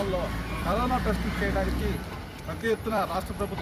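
A man talking over a bus engine idling, a low steady hum that stops about halfway through.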